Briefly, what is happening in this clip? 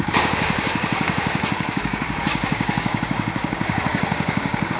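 Small engine of a rice thresher running steadily with a fast, even pulse, with the rustle and rattle of rice stalks being threshed.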